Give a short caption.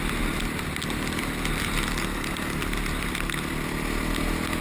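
Honda CRF250X dirt bike's single-cylinder four-stroke engine running under way.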